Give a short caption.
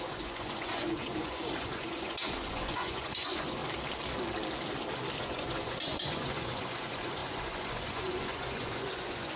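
Coconut milk with cassava leaves simmering and bubbling steadily in a metal pot.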